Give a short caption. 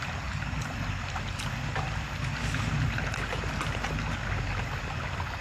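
A steady low rumble of wind on the microphone, with scattered small clicks and mouth sounds from two people eating with chopsticks and spoons out of plastic takeaway trays.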